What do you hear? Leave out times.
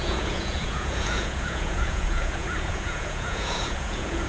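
Outdoor creekside ambience with a steady low rumble.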